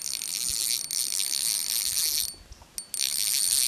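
Fishing reel being cranked, a high whirring with fine rapid clicking as a hooked fish is reeled in; it stops briefly about two and a half seconds in, then starts again.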